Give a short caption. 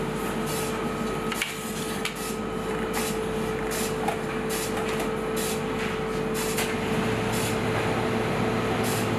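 Steady hum of kitchen machinery.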